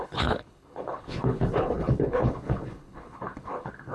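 A dog making short noises and breathing sounds while playing: one louder sound about half a second in, then a run of shorter irregular ones.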